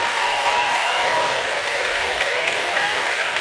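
Audience applauding steadily, with a few faint voices over the clapping.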